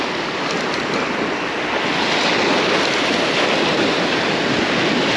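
Surf breaking and washing up a sandy beach, a steady wash of water that swells louder a little before halfway through.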